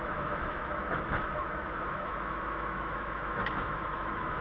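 Car being driven on a wet road, heard from inside the cabin: a steady rumble of engine and tyres with a faint steady whine, and two short knocks, one about a second in and one later.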